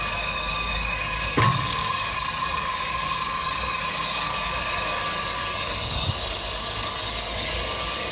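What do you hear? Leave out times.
Electric agitator motor on a tank lid running steadily with an even whine.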